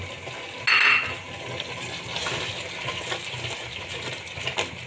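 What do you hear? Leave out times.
A spatula stirring a thick gram-flour and spinach masala in a metal pot, scraping and tapping against the pot over a steady hiss from the pan.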